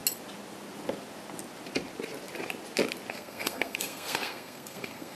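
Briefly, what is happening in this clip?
A person eating a salami pizza slice close to the microphone.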